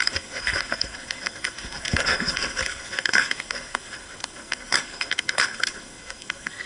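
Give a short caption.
Paintball markers firing in scattered single shots and short quick strings of two or three, sharp pops at varying distances.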